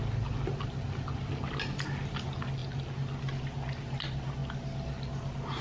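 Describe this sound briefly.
Close-up eating sounds: biting into and chewing a large bakso meatball.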